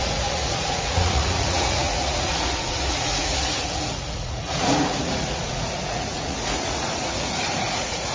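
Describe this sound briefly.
Carpet-cleaning extraction through a Rotovac Bonzer wand.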